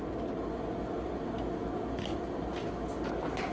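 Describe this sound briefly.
Frozen cranberries and frozen pineapple chunks poured through a plastic canning funnel into glass mason jars: scattered, irregular clicks and rattles of hard frozen fruit against plastic and glass, over a steady faint hum. The fruit is being raw-packed into jars for canned juice.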